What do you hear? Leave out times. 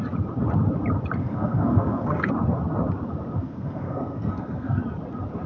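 Feet wading through shallow seawater: water sloshing and gurgling around the legs.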